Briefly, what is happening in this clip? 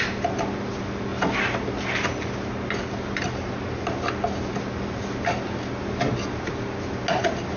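Two screwdrivers prying and wiggling a pool pump motor's end bell off its casing.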